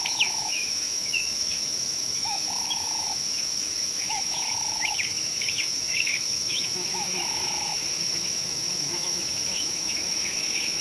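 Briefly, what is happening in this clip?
Bush ambience: a steady high insect drone under scattered bird chirps.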